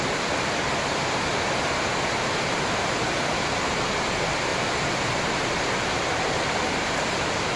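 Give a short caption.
A steady, even rushing hiss that never changes, with no shuttle hits, footsteps or voices standing out.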